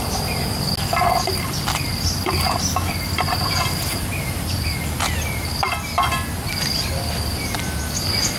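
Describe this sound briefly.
Steady chorus of insects chirring throughout, with short knocks and clicks of clay pots and a mortar being handled, clustered later on.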